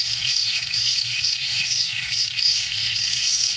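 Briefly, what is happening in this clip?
A brood of kingfisher nestlings in their nest burrow calling noisily, a dense, continuous chorus of high, rapid calls: food begging as a parent brings in a fish.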